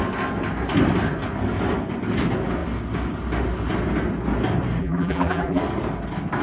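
Crawler tracks of a giant open-pit mining machine travelling: a dense mechanical rumble with irregular clanking of the steel track shoes throughout.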